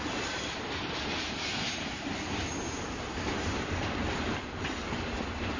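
Freight train rolling past on the main line: a steady noise of wheels running on rail.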